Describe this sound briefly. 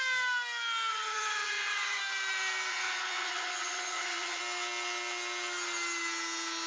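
Dremel rotary tool with a metal cut-off wheel whining.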